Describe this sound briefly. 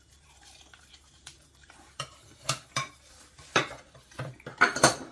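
Ceramic plates and cutlery clinking and knocking on a wooden table as pizza slices are served.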